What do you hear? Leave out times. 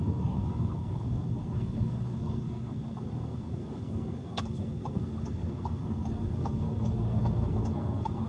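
Car driving slowly through city traffic, heard from inside the cabin: a steady low rumble of engine and tyres.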